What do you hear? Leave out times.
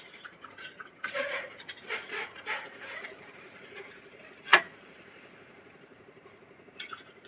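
Concrete-pouring clatter from a steel wheelbarrow being loaded from a hoist bucket and pushed over the slab: irregular clanks and scrapes.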